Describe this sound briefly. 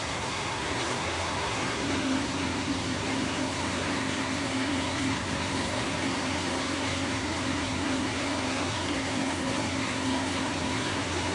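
Small single-cylinder push-mower engine running steadily, its crankcase filled with car wax in place of motor oil.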